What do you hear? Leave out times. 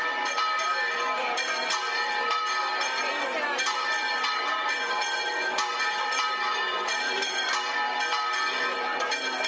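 Church bells ringing a rapid, continuous peal, struck over and over without a break so that the strokes run together into a steady clangour.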